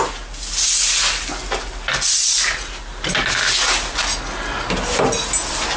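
Stiff broom swept across a concrete floor in a few short swishing strokes, with scattered knocks and clicks.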